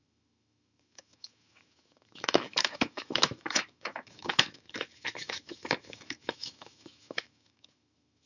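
Glossy paper catalog being handled and its pages turned: a dense run of rustling and crinkling paper that starts about a second in and stops about a second before the end.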